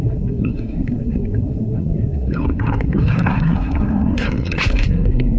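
Underwater swimming-pool sound from a swimmer's point of view: a muffled low rumble with small bubble clicks, and two brief rushes of water about halfway through as the swimmer strokes.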